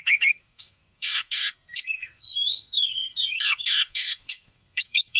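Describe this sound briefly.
Caged oriental magpie-robin (koci) singing: a long run of varied whistles, chirps and quick trills in short bursts.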